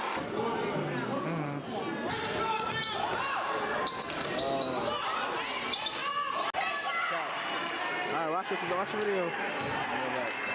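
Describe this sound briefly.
Basketball game sound in a large gym: the ball bouncing on the hardwood court and a steady din of many voices calling and talking throughout.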